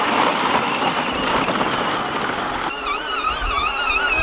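Ride-on toy tractor driving, its plastic wheels rolling with a dense, even rumble. After a change about three seconds in, a wavering whine sits over a low rumble.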